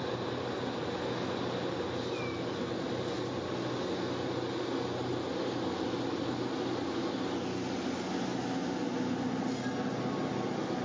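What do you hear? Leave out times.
Two EMD GP35R diesel locomotives with turbocharged EMD 567 engines screaming as they pull hard in unison under a heavy load.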